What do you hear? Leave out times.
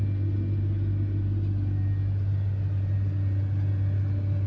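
John Deere tractor engine running steadily under load while pulling a seed drill, heard from inside the cab as a steady low drone.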